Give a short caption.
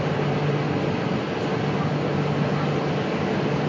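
Diesel engines of heavy construction equipment running: a steady low drone with a constant hum and no breaks.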